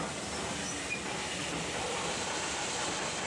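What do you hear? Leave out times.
A heritage railway train running slowly, heard from alongside the carriage.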